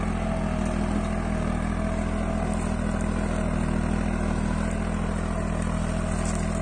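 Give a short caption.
Deutz-Fahr Agrolux 70 tractor's diesel engine running steadily under load as it pulls a three-bottom mounted plough through the soil.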